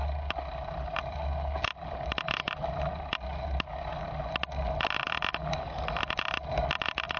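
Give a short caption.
Bicycle riding over a bumpy grass and dirt track: tyres rolling and the bike rattling over bumps, with wind noise.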